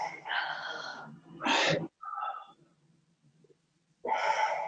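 A man breathing out hard in effort during a shoulder stretch on a mobility ball. There is a long breathy exhale, then a short sharper and louder one about two seconds in, and another exhale near the end.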